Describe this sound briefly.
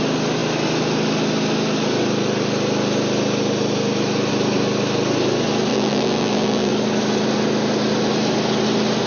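Gas engine of a Woodland Mills portable bandsaw sawmill running steadily under load as the blade saws through a cedar log, its pitch shifting slightly now and then.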